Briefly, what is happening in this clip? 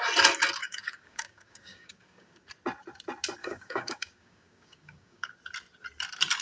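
Plastic parts of a knockoff TrackMaster Douglas toy engine and tender being handled and hooked together.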